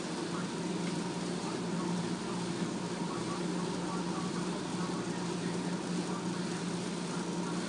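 Steady low mechanical hum of laundromat dryers running.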